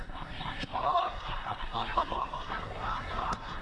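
Several voices shouting and calling out at once, some in long drawn-out calls, over a steady low wind rumble on the microphone.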